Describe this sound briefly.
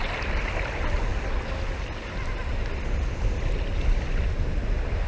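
Shallow water sloshing and splashing around the legs and hands of someone wading and feeding out a set net, over a low rumble.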